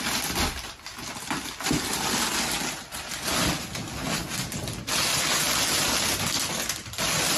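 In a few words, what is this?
gift wrapping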